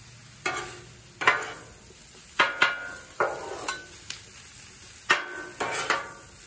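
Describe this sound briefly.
Steel spatula and scraper raking and scraping ground beef, onions and green peppers together on a Blackstone griddle's hot steel cooktop.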